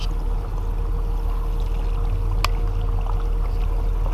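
Steady low engine hum as the boat comes in to the trailer, with faint water sounds at the ramp and two sharp clicks, one near the start and one about two and a half seconds in.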